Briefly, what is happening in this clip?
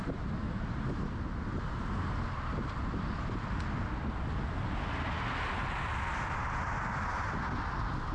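Car driving: a steady low road and engine rumble with tyre hiss.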